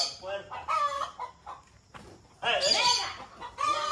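Chickens clucking, in a few separate calls that rise and fall in pitch, about a second in and again around three seconds in.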